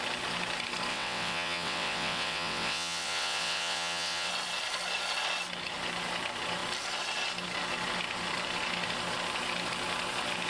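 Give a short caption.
Belt sander running steadily, with an MGB rocker arm held against the belt now and then to grind the new bushing's protruding end flush. The hiss of the sanding changes a few times as the part is pressed on and lifted off.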